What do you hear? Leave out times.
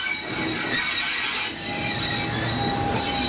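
English Electric Class 50 diesel locomotives running under power, engines and cooling-fan whine loud and steady.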